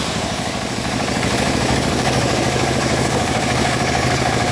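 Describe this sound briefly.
Homemade band sawmill running steadily, its blade ripping lengthwise through a teak log, with a constant machine hum under the cutting noise.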